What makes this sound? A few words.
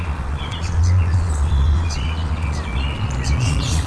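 bird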